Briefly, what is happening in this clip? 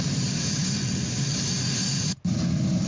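Steady rushing noise of a wildfire burning through buildings.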